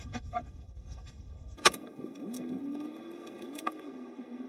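Light taps and scrapes of a silicone glue brush on timber, then one sharp wooden knock about two seconds in as the glued rail is set against the frame, followed by a faint wavering hum.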